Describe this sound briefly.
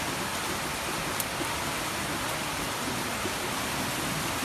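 Pork and fish sizzling on a wire grill over a glowing charcoal brazier: a steady, dense hiss.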